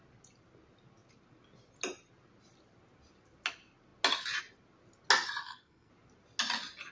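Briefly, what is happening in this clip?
Metal spoon and fork clinking and scraping against a plate of rice.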